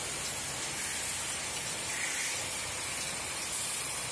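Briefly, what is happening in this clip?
A belt-driven metal-spinning lathe running, a hand-held spinning tool pressed against an aluminium blank as it is formed into a cooking pot: a steady loud hiss over a low motor hum, with a few brief squeals from the tool on the metal.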